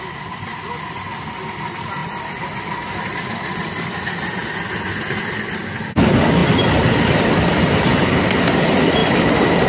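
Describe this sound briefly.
A small vertical-boiler steam locomotive on a miniature railway running along the track, slowly growing louder.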